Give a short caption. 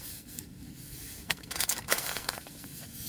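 Plastic bags rustling and crinkling as food is picked out of a zip-top bag with a bag-covered hand and laid in a titanium pan, with scattered light scrapes and clicks, over a low steady rumble.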